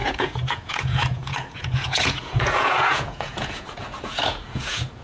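Lipstick cases and their cardboard packaging being handled and put down: scattered small plastic clicks and taps, with a rasping rub about three seconds in.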